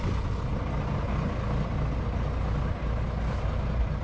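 A small fishing boat's outboard motor running steadily, a deep even drone that does not change.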